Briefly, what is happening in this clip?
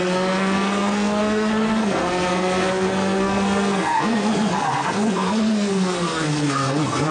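Rally car engine at full throttle, its pitch climbing through the gears and stepping down at each quick upshift.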